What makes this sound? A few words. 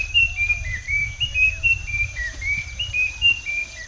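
bird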